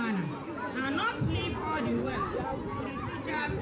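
Speech only: voices talking, with chatter of several people.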